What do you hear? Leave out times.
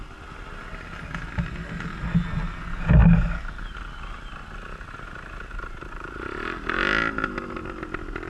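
Trials motorcycle engine revving in short bursts.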